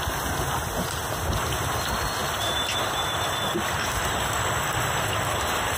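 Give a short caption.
Pigs, a sow and her piglets, rooting in straw and dirt.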